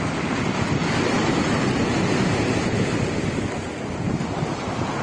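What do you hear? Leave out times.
Sea surf breaking and washing over a pebble beach, rising and falling in slow swells, with wind buffeting the microphone.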